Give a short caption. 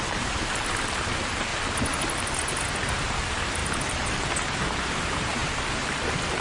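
Steady heavy rain falling.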